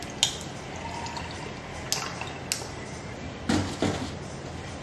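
Liquid poured from a bottle over ice cubes in a glass, with a few light clicks from the ice. About three and a half seconds in come a couple of louder thuds.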